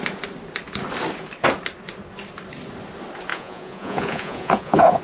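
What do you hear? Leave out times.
Footsteps on loose stone rubble inside a narrow stone passage: irregular crunches and sharp clicks of stones knocking together.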